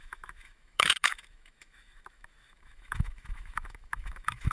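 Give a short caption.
Hardtail mountain bike clattering down a rough, rocky trail: frame, chain and components rattle, with frequent irregular sharp knocks as the wheels strike rocks and roots.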